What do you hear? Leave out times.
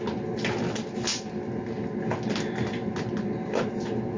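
Clear plastic packaging crinkling and crackling in the hands as a wrapped bath mat is being unwrapped: irregular sharp crackles.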